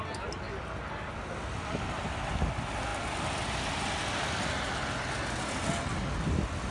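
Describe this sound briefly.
Busy outdoor ambience: many people talking in the background over a steady low rumble of engines, with a few brief louder swells.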